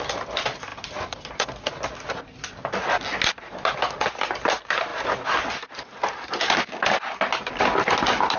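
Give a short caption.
Clear plastic blister packaging being handled and opened.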